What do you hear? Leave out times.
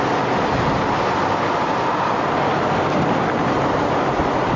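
Steady rushing wind noise on the microphone as a tornado passes nearby.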